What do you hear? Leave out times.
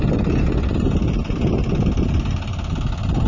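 Farm tractor's diesel engine idling, a steady low-pitched running sound without changes in speed.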